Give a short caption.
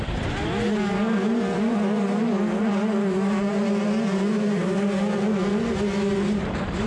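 125cc two-stroke motocross bike engines at race speed, heard from on board: a high engine note that wavers up and down with throttle and gear changes.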